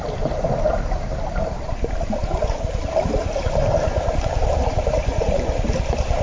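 Underwater ambience picked up by a submerged GoPro: a steady low rumble of moving water, with faint scattered clicks.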